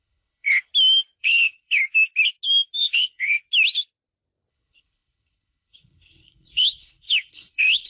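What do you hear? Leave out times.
Oriental magpie-robin singing: three bouts of rapid, clear whistled notes that slide up and down in pitch.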